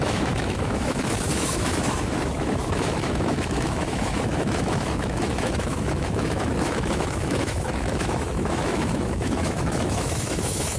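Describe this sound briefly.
Wind buffeting the microphone at the open door of a fast-moving express coach, mixed with the train's steady running noise; it starts after a brief silent gap.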